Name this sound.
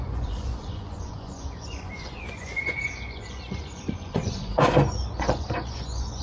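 wooden plank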